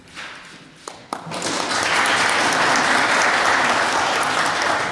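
A roomful of people applauding. It starts about one and a half seconds in, after a couple of faint clicks, and holds steady until it dies away near the end.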